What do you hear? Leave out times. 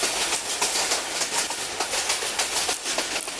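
Diesel-hauled passenger train running at speed, heard from a carriage window: a steady loud rush of wheel and track noise, dipping briefly a few times.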